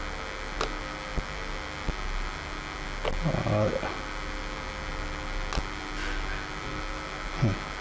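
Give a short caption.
Steady electrical mains hum with a few scattered computer-mouse clicks.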